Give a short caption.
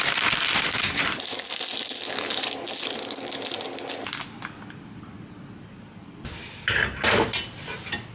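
Kitchen handling sounds in turn. First plastic zip-top bag rustling.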